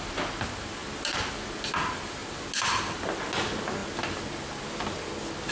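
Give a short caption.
Wooden chopsticks knocking against an aluminium pot while stirring sticky rice.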